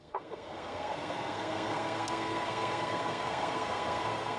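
A click as the Teampie TP-7500.1D amplifier switches on, then a cooling fan spinning up to a steady whir with a faint whine in it.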